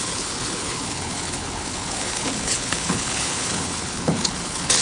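Chicken leg quarters sizzling on a charcoal grill grate as their juices run down onto the coals, a steady hiss with a few sharp crackles in the second half.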